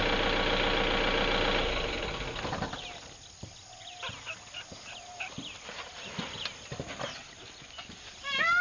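Vehicle engine idling, dying away about two and a half seconds in; then quiet with scattered light clicks. Near the end a loud call rises and falls in pitch twice.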